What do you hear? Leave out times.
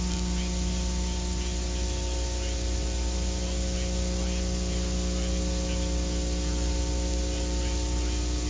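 Steady hiss and electrical hum from an old broadcast recording.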